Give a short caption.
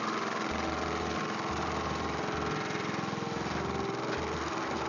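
Skid steer engine running under load while a DFM Turbo Mulcher's direct-drive toothed drum spins and grinds brush and saplings into chips, a steady dense machine noise.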